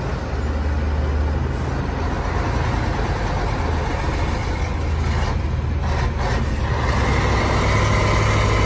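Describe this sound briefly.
Heavy diesel engines of a Hyundai dump truck and a LiuGong crawler bulldozer running hard under load as the dozer pushes the mud-stuck truck.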